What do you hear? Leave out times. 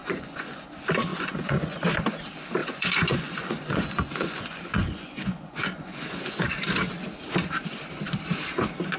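Irregular clicks, knocks and rustling of hands and tools refitting a radiator hose and its hose clamp.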